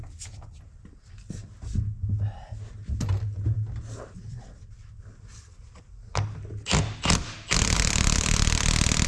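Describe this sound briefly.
Scattered clinks and knocks of sockets and tools being handled.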